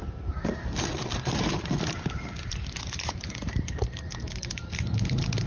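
Plastic candy wrappers crinkling and rustling as a hand rummages in a jar of individually wrapped candies and picks one out. A burst of rustling comes about half a second in, then a run of sharp crackles.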